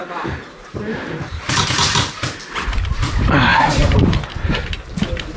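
A person's voice calling out briefly about three and a half seconds in, with a falling pitch, among scattered short clicks and knocks.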